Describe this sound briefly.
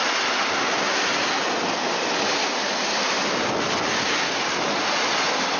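Freight train of tank wagons rolling past close by: a loud, steady rumble and clatter of wagon wheels on the rails.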